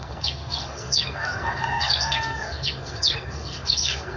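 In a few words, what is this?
bird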